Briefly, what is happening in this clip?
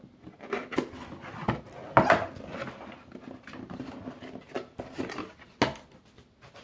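Cardboard box and bubble-wrap packaging handled, with irregular crinkling and rustling and scattered knocks as a bubble-wrapped power supply is packed back into its retail box.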